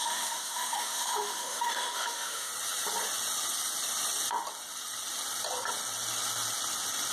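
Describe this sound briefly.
Onion-tomato masala sizzling in oil in a pressure cooker while a steel spoon stirs it, scraping and knocking against the pot now and then.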